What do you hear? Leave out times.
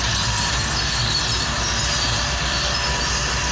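Diesel engine of a Volvo EW145B wheeled excavator running steadily with a fast, low chugging while the machine digs and lifts a full bucket of sand.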